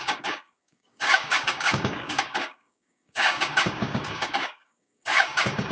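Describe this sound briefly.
Honda Shadow Spirit 750's V-twin engine cranked by its electric starter on full choke.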